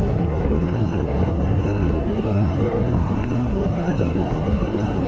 Escalator, departing and arriving trains.
I've been walking from stairs to train.
Olympus LS-11
Warszawa, Poland, 6 December 2017